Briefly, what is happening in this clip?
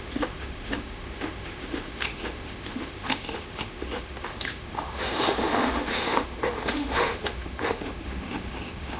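Close-up eating sounds: moist chewing and lip smacks in scattered short clicks.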